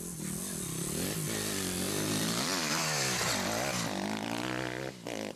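Dirt bike engine revving as the bike rides past, its pitch rising and falling with the throttle, loudest in the middle.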